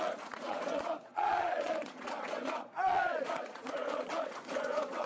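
A packed group of football players shouting and clapping together, with two loud whooping yells, about one and a half and three seconds in, each just after a brief lull.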